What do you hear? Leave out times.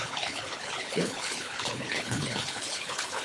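Rain falling on a flooded river and the bankside foliage.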